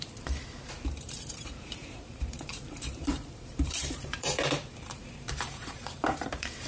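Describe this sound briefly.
Small strips of card and patterned paper being handled and fixed in place.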